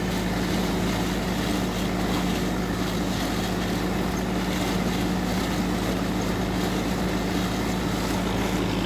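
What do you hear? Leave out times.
Diesel engine of an IMT 577 DV tractor running steadily under load while powering a SIP Tornado 80 trailed corn picker through standing maize.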